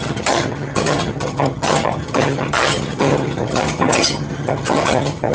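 Wooden windmill machinery turning: irregular knocks and clacks, about two a second, over a steady low rumble.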